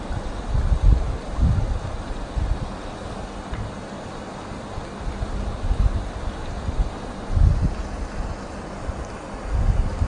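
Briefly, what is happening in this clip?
Steady faint hiss with irregular soft low thuds as hands and a fine-tip pen work on a paper drawing tile on a table, the tile being turned while ink circles are drawn.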